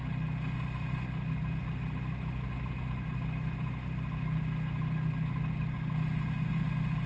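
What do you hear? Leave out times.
Ultralight aircraft's engine and propeller running steadily on the ground.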